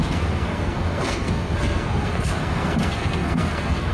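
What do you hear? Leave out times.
PT INKA-built passenger coach wheels running along the track, heard at the open coach window. There is a steady low rumble, broken by irregular sharp clicks and clanks as the wheels cross rail joints.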